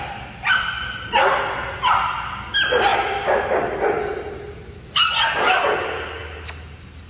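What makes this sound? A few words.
dog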